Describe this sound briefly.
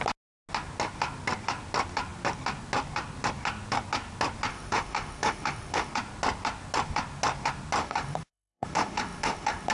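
Pogo stick bouncing on asphalt.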